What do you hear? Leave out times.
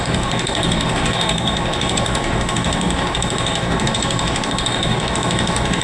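Ashford Elizabeth 2 spinning wheel running steadily under the treadle as yarn is spun, a continuous whir with a rapid, even ticking from the turning wheel and flyer.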